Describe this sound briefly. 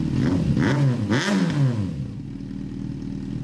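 2007 Yamaha FZ6's 600 cc inline-four engine, breathing through a homemade exhaust of two glasspack mufflers, idling just after a cold start. Several short throttle blips rise and fall back to idle, none going past about 5,000 rpm.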